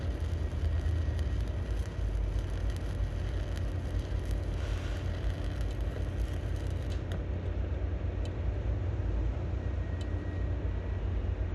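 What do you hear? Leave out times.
Stick (shielded metal arc) welding with a 7018 rod.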